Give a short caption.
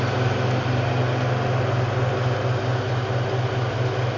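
New Holland grape harvester running steadily while harvesting a vineyard row: engine drone together with its beater rods shaking the berries off the vines and fans blowing the leaves out.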